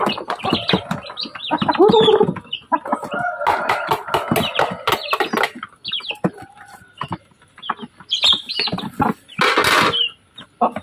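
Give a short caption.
Chickens and chicks clucking and calling while they feed on scattered rice.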